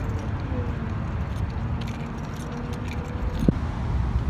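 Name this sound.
dog collar tags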